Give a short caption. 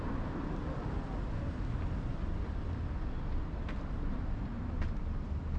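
Street traffic beside a road: a steady noise of cars.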